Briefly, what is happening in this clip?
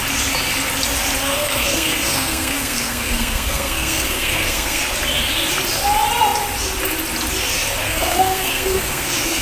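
Marinated fish pieces deep-frying in hot oil in an iron kadai: a steady sizzle with many fine crackles.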